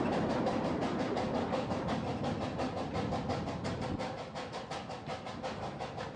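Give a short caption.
Quarry Hunslet 0-4-0 tank steam locomotive chuffing away with its train in quick, even beats that grow fainter as it draws off.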